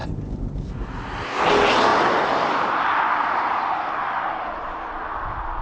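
Low rumble from the Genesis G80 Sport's 3.5-litre twin-turbo engine and road inside the cabin, then about a second and a half in a sudden rush of car noise. The rush fades slowly over the next four seconds, as of the car passing close and driving away.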